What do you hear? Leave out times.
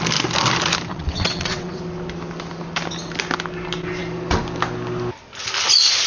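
Steady low hum from an open freezer, with plastic food packaging rustling and a few knocks.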